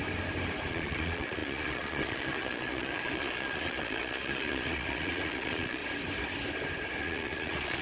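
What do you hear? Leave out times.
Steady drone of a ship underway: a low engine rumble mixed with the rush of churning sea water along the hull, and a thin, steady whine above it.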